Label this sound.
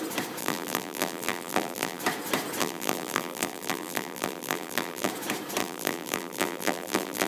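power hammer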